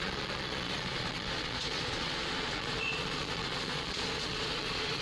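Precision screwdriver driving the tiny screws of a phone's midframe, heard as a few faint light clicks over a steady room hum.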